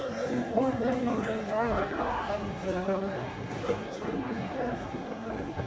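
Overlapping voices of people talking in a large, echoing gym hall, with a few light knocks.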